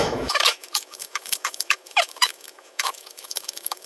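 Dried turkey tail mushrooms being pulled and broken apart by hand: a brief rustle at the start, then a run of dry crackles and small snaps with a few short squeaks.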